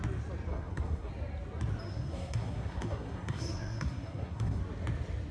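A basketball bounced over and over on a hardwood gym floor, about two bounces a second, as a player dribbles at the free-throw line before her shot. Each bounce echoes in the hall.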